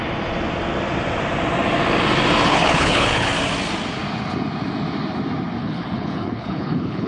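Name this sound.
jet aircraft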